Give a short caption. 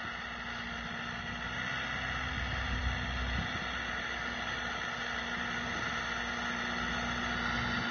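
IFA W50 4x4 truck's four-cylinder diesel engine running as the truck drives through snow toward the microphone, growing steadily louder as it approaches.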